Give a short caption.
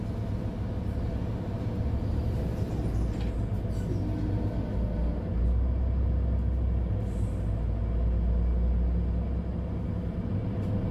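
Mercedes-Benz Citaro C2 Ü Hybrid bus running steadily.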